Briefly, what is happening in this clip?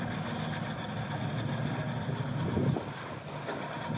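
Heavy earthmoving machinery's diesel engine running steadily, with a few sharp knocks scattered through.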